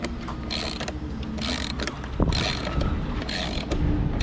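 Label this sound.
ratchet wrench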